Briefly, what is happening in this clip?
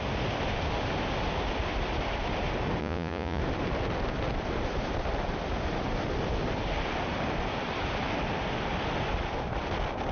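Steady, loud rushing of wind buffeting the microphone.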